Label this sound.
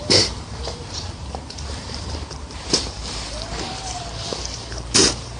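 voices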